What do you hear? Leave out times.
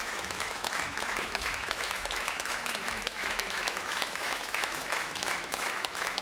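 Audience applauding steadily, a dense clatter of many hands clapping in a concert hall.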